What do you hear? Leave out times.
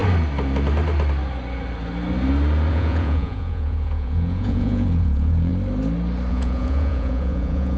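Off-road 4x4 vehicle's engine revving under load, its pitch rising and falling in repeated surges as it works along the trail, over a steady low rumble.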